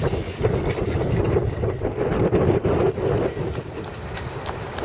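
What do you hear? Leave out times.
Bombardier Flexity 2 light-rail tram passing close by, its wheels rumbling steadily along the rails with many scattered clicks.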